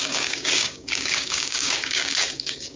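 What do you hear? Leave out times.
Coffee filter paper crinkling and rustling in the hands as scraps are wrapped around the base of a paper flower. The sound is faint and comes in irregular crackles.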